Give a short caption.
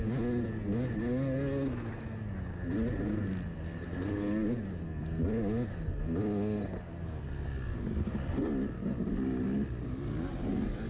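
Yamaha YZ250X two-stroke dirt bike engine being ridden hard.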